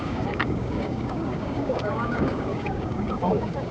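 Indistinct voices of several people talking in the background, with a few short clicks over a steady low rumble.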